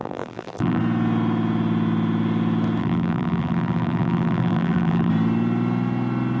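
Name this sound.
vehicle engine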